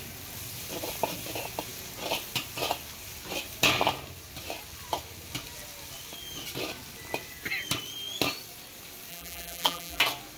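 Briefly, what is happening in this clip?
Metal ladle clanking and scraping against a large iron wok in irregular strokes as vegetables and egg are stir-fried, over a steady sizzle.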